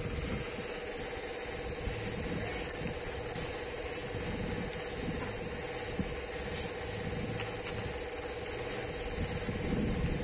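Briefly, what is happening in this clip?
Old air compressor running steadily, blowing air down one hose into a well so that water is lifted out through another (air-lift flushing). It makes a constant-pitched hum over an irregular low rumble.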